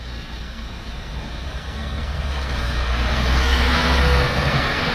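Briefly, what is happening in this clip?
A bus driving past on a wet road.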